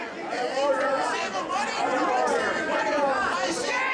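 Many voices talking over one another at once: loud, continuous overlapping chatter with no single speaker standing out.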